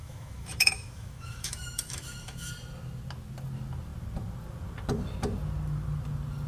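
Small metallic clinks, a short run of quick ringing ticks and two light knocks as a lathe's tailstock live centre is brought up to clamp a Delrin pad and brass workpiece against the chuck, over a steady low hum.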